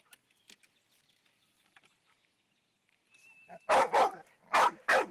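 Bull terrier barking at a push lawnmower: a quiet lead-in, then four loud, sharp barks in quick succession, starting about three and a half seconds in.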